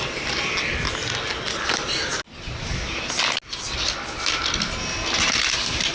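Cocker spaniel puppy chewing on a piece of crinkly clear plastic, which gives off irregular crackles and clicks that are loudest near the end.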